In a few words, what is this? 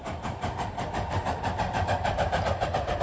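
steam locomotive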